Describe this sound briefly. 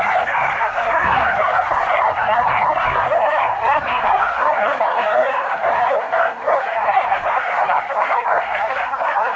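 A pack of hunting dogs yelping and barking without a break, many voices overlapping, as they give chase to a wild boar.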